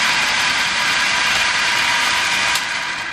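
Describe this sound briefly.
Small food processor running, grinding dry yellow split peas toward a fine powder.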